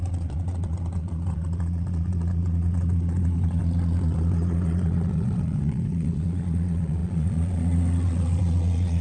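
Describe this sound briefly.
Car engines running at low speed with a deep exhaust note as cars roll past.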